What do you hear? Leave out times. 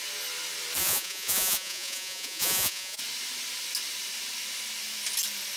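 Stick (arc) welder striking short arcs on a steel-tube frame.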